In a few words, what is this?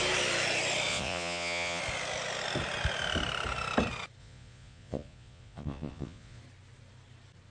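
circular saw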